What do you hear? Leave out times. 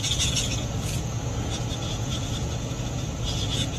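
Marker tip stroking across paper while colouring in a stamped image: soft scratchy strokes that come in short runs, over a steady low hum.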